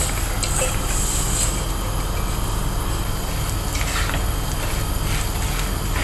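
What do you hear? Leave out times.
Sweet coconut and coconut-milk filling sizzling in a non-stick pan as a wooden spatula stirs in ghee-roasted nuts, gram and raisins.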